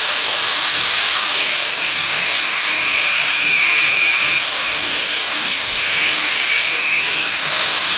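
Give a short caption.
Metabo angle grinder cutting through a small metal clamp.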